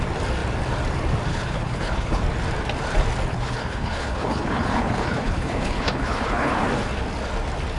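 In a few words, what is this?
traffic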